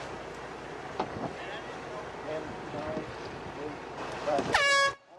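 Air horn giving one short, loud blast about four and a half seconds in: a race committee's sound signal in a sailboat race start sequence. Wind and faint voices come before it.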